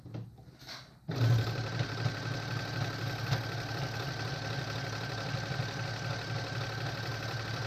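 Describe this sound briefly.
Electric sewing machine sewing a triple stretch stitch, running steadily.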